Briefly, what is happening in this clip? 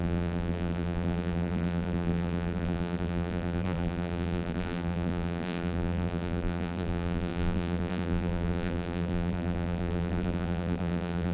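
Honda portable generator running with a steady hum, with a few faint knocks of hand work on the pipe in the pit.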